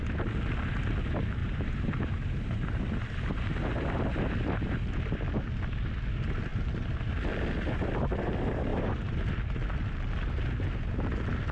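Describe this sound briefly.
Steady wind buffeting the microphone of a handlebar-mounted camera on a bicycle ridden fast over a gravel road, over the crunch and rattle of knobby tyres on loose gravel.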